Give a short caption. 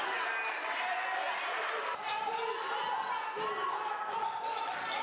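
Basketball dribbled and bouncing on a hardwood gym floor during live game play, with players and onlookers calling out indistinctly, all ringing in a large gymnasium.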